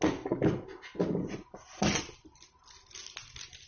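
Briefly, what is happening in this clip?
Handling noise: small glass gel polish bottles knocked down onto a tabletop in a few short clicks.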